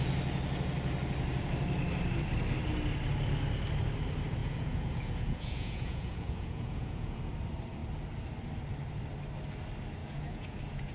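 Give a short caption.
Heavy diesel engines running.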